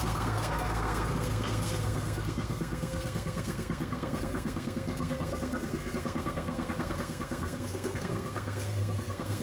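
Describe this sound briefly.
Motor-driven sugarcane mill running with a steady hum.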